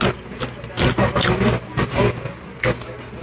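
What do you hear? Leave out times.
Close-miked eating sounds: irregular short wet clicks and smacks of a mouth chewing fried chicken and rice, with soft sounds of fingers pressing rice together on the plate.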